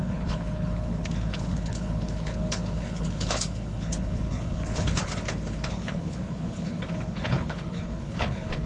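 Diesel engines of a JCB 3DX backhoe loader and a tractor running steadily, with a steady whine over the engine hum. Soil and stones clatter into the tractor's steel trolley as the backhoe bucket dumps its load, several sharp clatters between about three and eight seconds in.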